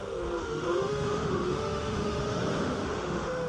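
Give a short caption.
Win5 FPV quadcopter's motors and propellers whining as heard from the onboard camera, the pitch rising and falling with the throttle.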